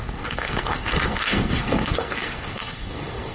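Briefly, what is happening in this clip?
A chef's knife cutting through a firm slab of fudge, with scattered knocks of the blade on a wooden cutting board and parchment paper crinkling as the pieces are handled.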